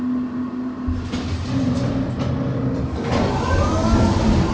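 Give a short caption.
ThyssenKrupp hydraulic elevator cab coming to a stop and its sliding doors moving, heard from inside the cab.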